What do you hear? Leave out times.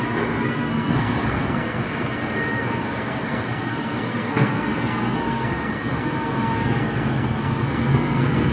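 Mack MRU rear-loader garbage truck with a Heil body working a dumpster pickup.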